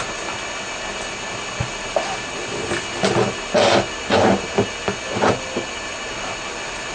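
Paper towel rustling and crinkling in a handful of short bursts around the middle, the loudest about three and a half seconds in, as a snake is wiped down by hand, over a steady faint electrical hum.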